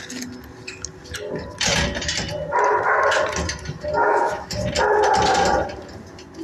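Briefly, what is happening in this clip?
Shelter dogs barking in the kennels.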